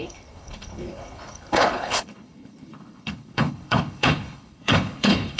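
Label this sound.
circular saw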